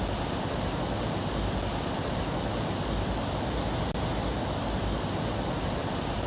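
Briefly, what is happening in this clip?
Steady, even rushing noise with no distinct calls or knocks in it.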